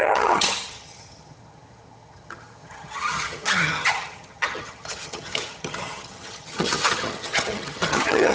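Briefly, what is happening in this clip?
Two grapplers working on a foam mat: bodies thumping and scuffing on the mat, with short vocal grunts and breaths from the fighters in several bursts.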